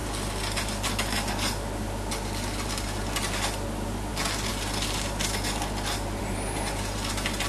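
Knife cutting into the crisp, golden gratinated cheese crust of a baked lasagna, giving a faint crunching crackle in several short spells.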